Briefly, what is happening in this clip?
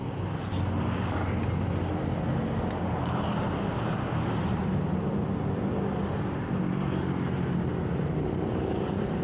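Loud road traffic: motorbike and car engines running along a city street.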